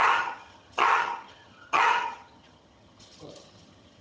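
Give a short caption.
Medium-sized shepherd-type mixed-breed dog barking at a person: about eleven short, sharp barks in two runs.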